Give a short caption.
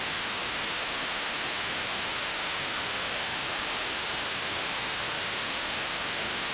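KSLV-II 7-tonf-class liquid-oxygen/kerosene rocket engine firing on a test stand.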